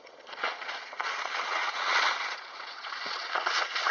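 Paper gift bag and tissue paper being handled, rustling and crinkling irregularly, with small crackles throughout.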